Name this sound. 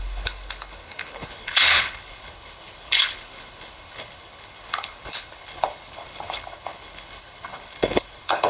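angle grinder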